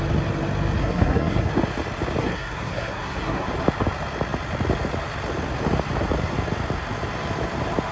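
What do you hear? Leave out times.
Bobcat T300 compact track loader's diesel engine running, with the engine speed rising and falling as the loader arms and bucket are worked, and a few sharp metallic clanks.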